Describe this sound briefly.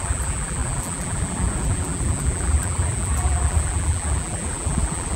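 Insects, likely crickets, chirring in a steady high-pitched drone, under a low rumble on the microphone.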